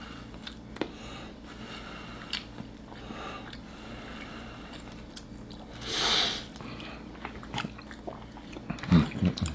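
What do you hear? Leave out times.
Close-miked chewing and mouth sounds of people eating turkey wings and cheesy casserole, mostly quiet.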